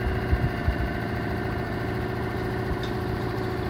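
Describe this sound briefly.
Suzuki 2.5 hp single-cylinder four-stroke outboard motor running steadily at low speed on a small inflatable dinghy.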